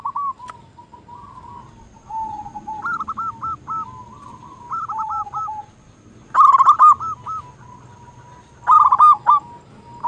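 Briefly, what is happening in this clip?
Zebra dove (perkutut) singing.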